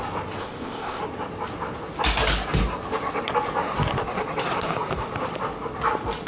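A dog panting, with scuffling and a few sharp clicks as the dogs move about on a wooden floor, and a louder scuffle about two seconds in.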